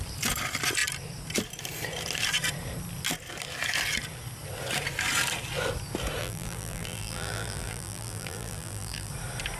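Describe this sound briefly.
Digging in loose, rooty soil by hand.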